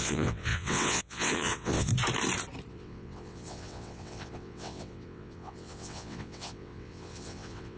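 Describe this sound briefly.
Slime being squeezed and pressed by hand.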